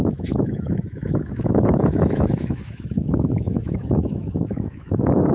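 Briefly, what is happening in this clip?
Irregular rushing and sloshing of sea water around a wooden outrigger canoe at the shoreline, swelling and fading, with wind noise on the microphone.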